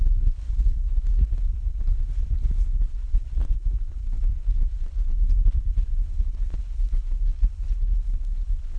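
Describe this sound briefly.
Wind buffeting the microphone: a loud, continuous low rumble with many small, irregular thumps.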